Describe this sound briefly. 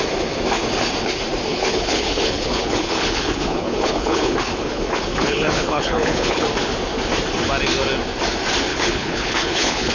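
Train running steadily, heard from inside a carriage: continuous rumble with the clickety-clack of the wheels on the rail joints.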